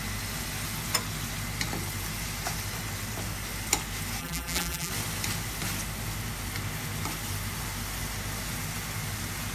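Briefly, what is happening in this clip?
Chicken and carrots simmering in a pot, with a steady low hum and a few scattered pops.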